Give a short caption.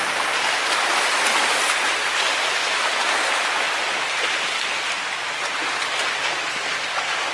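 Steady hiss of water.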